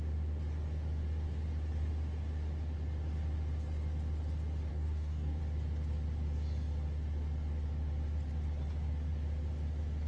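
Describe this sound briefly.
Scania N230UB bus's five-cylinder diesel engine heard from inside the passenger saloon while driving.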